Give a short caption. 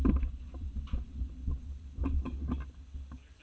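Push-along toddler tricycle rolling across a tile floor: a steady low rumble from the wheels with scattered clicks and rattles from the frame, heard close up from a camera mounted on the handlebar.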